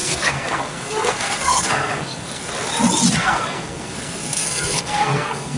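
Hands scooping up and dropping handfuls of dry, gritty sand-cement mixed with small stones: repeated crunching and pouring rustles, coming at uneven intervals.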